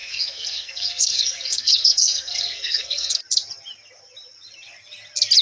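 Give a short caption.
Pipit nestlings begging.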